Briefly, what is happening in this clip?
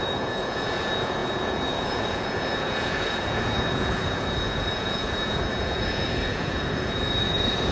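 Military jet engines running at ground idle, from F-4 Phantoms and a taxiing Kawasaki T-4: a steady rumbling roar with a constant high whine over it.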